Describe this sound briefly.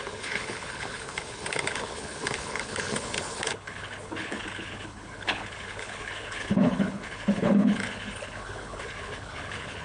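G-scale model electric tram running on garden track.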